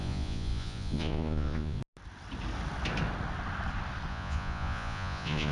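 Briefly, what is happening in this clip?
BMX bike riding on skatepark ramps: a steady rumble of tyres rolling on the ramps with wind on the microphone, broken by a few sharp knocks and clatters as the bike lands.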